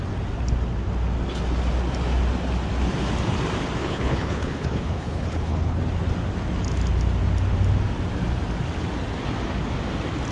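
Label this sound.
ocean waves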